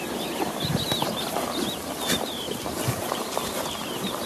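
Small birds chirping over and over, with faint rustling in loose hay and a few light knocks from goats and other livestock feeding on it.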